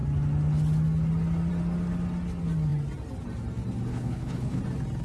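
Car engine as the vehicle drives off: a strong, steady engine note that rises slightly, then falls away about three seconds in, leaving a quieter low engine hum.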